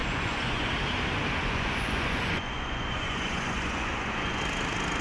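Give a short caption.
Heavy city road traffic: trucks, cars and motorcycles passing close by with a steady mix of engine and tyre noise.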